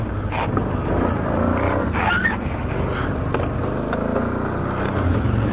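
ATV engine running steadily, a low even drone.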